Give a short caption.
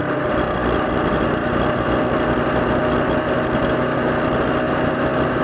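Motorcycle engine running on the move.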